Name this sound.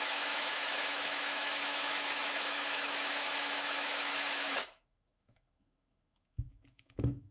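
drill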